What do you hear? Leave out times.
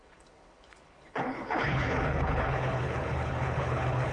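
A car engine is cranked and started.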